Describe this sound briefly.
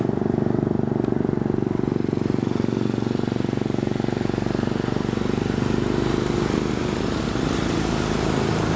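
Road traffic on a hill: truck and motorcycle engines running as they pass.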